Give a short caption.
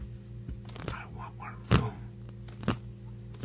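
A house cat batting and grabbing at a bare hand: scattered soft taps and scuffs of paws against skin, over a steady low hum.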